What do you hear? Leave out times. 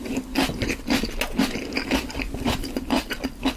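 Close-miked chewing of chewy steamed potato dumplings: wet mouth smacks and many short clicks.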